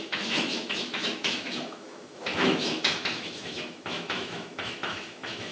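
Chalk writing on a chalkboard: a run of short scratches and taps as symbols are written, with a brief pause about two seconds in.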